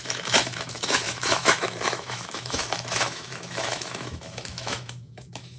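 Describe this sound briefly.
Trading cards being handled with light clicks and rustles.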